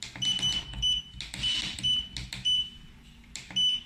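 Short high beeps from a smart circuit breaker's keypad as its menu buttons are pressed, several in a row at uneven spacing, each with a small button click.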